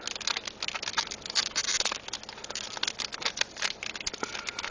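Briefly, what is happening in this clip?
Wrapper of a Panini Complete basketball card pack crinkling and crackling in quick, irregular bursts as fingers tear and work it open.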